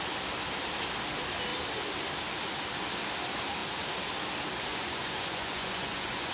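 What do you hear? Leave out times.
Heavy rain falling steadily on a concrete driveway and garden plants, an even hiss.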